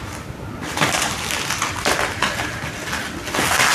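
Plastic wrapping on a parcel being torn and pulled apart by hand, crinkling in irregular bursts that get louder toward the end.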